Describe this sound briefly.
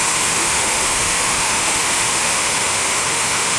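Heavy rain falling steadily, a dense even hiss of downpour on pavement and roofs.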